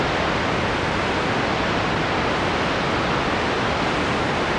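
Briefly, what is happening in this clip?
Loud, steady hiss of static with no other sound in it, the noise floor of a silent home-movie film transfer.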